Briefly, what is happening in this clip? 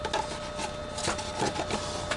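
Shrink-wrapped Topps Finest baseball card boxes being handled and opened: scattered crinkles, taps and rustles of plastic wrap and cardboard.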